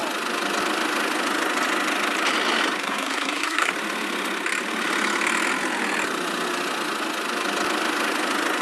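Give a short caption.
Steady engine-like running sound of a miniature DIY toy tractor, holding an even level with no revving.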